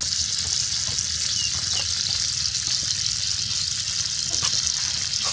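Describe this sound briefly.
Fish fillet frying in hot oil in a cast-iron pan.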